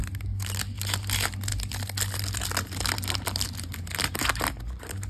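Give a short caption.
Foil wrapper of a Topps baseball card pack crinkling and tearing as it is pulled from the box and ripped open by hand.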